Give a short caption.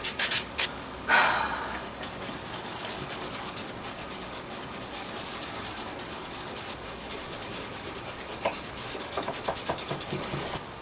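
Graphite pencil scratching on drawing paper, and a pencil point rubbed back and forth on a sandpaper block to sharpen it, in bursts of quick strokes.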